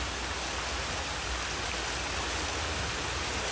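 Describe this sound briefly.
Steady rush of shallow stream water running over rocks, with a low rumble beneath.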